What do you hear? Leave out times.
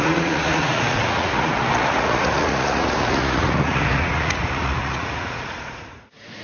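Ferrari sports cars driving past one after another at close range, engines running loud with their pitch rising and falling as they rev and pass, over road noise.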